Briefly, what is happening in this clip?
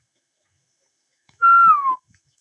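A person whistling to call a pet peacock.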